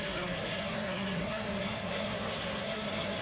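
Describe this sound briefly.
HobbyKing X230 quadcopter's brushless motors and propellers buzzing loudly, heard close up through the onboard camera's microphone. The pitch wavers slightly up and down as the throttle changes.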